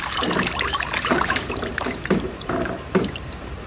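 Water splashing and trickling in a plastic children's water play table, with irregular small splashes throughout.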